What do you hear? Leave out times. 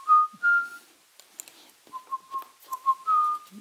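A person whistling a tune.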